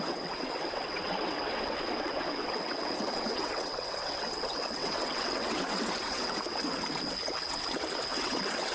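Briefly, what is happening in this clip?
Steady rush of a running stream, an even hiss of flowing water.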